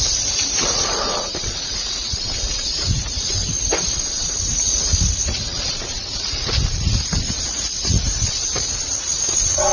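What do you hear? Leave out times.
A steady, high-pitched insect chorus fills the air.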